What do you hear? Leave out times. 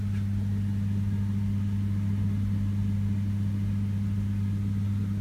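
Steady low hum with an even, unchanging pitch.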